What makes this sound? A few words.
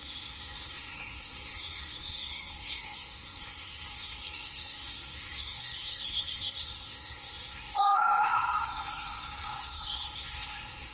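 campfire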